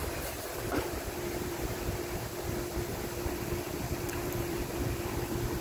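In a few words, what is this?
test probes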